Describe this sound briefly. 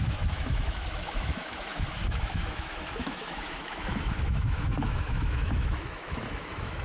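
Wind buffeting the microphone in irregular low gusts over a steady rushing hiss.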